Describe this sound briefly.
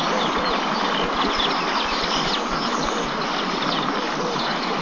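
Birds calling and chirping over a steady high hiss.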